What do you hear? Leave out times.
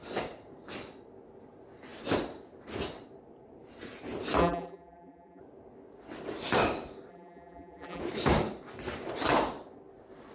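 A karate gi's sleeves and jacket snapping sharply with each strike and block of a kata. There are about nine cracks in uneven groups.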